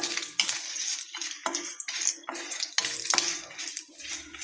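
Whole spices and dried red chillies sizzling in hot oil in an iron kadai while a spatula stirs and scrapes the pan in quick, irregular strokes.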